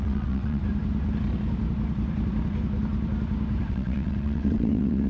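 ATV engine running steadily while riding, its note stepping up louder near the end.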